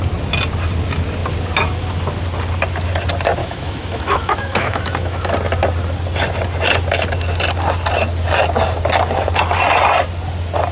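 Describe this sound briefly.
A knife splitting a short stick lengthwise into thin strips: irregular sharp cracks, clicks and scrapes, over a steady low hum.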